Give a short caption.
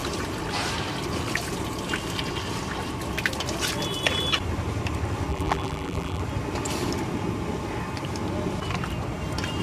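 Hands mixing and rubbing salt and turmeric into raw rohu fish pieces in a steel bowl: wet squelching and slapping of fish, with many small clicks and clinks against the bowl.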